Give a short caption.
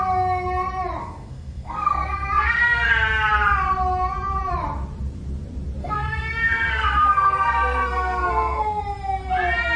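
Domestic cat howling.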